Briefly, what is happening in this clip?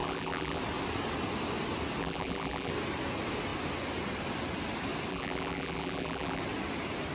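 Fast white water of the Snoqualmie River rushing over rapids in a steady, even hiss that never changes.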